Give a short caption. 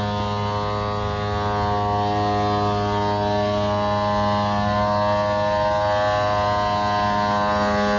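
Steady electrical buzzing hum, holding one pitch with many overtones throughout.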